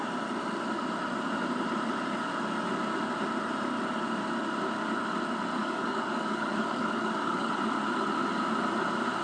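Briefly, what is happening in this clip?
Vertical milling machine cutting a slot with a carbide end mill under heavy load: a steady machining drone of the spindle and motor, with the cutting noise of the tool.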